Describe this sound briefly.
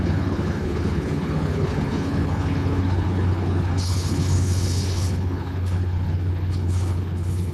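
Diesel multiple-unit passenger train pulling out and moving away, its engines giving a steady low drone that slowly fades.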